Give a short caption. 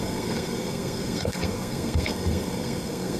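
Scattered sharp clicks and taps from a computer being operated with keys or mouse, about eight in all.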